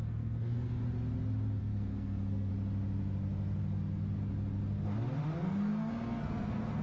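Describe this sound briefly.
Volvo 245 engine in a folkrace car, heard from inside the cabin.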